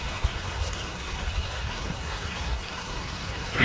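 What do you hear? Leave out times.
Water splashing and trickling as a hooked small catfish is reeled in toward the bank.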